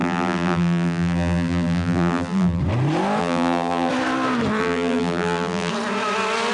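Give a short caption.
Rally cars driven flat out one after another, among them an Audi quattro with its turbocharged five-cylinder: engines revving hard and loud, pitch climbing and falling again and again through gear changes and lifts, with sharp drops in pitch as cars sweep past. Tyres scrabble and skid on the loose surface.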